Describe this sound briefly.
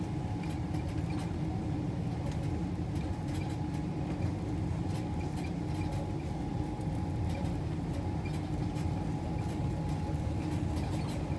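Boeing 777-300ER's GE90 jet engines spooling up.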